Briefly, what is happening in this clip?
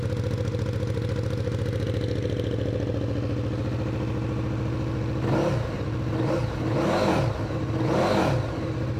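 2016 KTM 1290 Super Duke R's 1301 cc V-twin idling through an Akrapovič exhaust.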